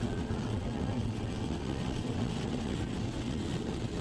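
DXC-class diesel-electric locomotive running at steady speed, heard from inside its cab: a constant engine drone with a steady hum under the rush of wheels on rail.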